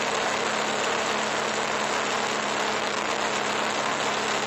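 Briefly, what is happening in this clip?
Motorcycle cruising at a steady speed: loud, steady wind rush over the bike-mounted microphone, with the engine's even hum underneath and no change in revs.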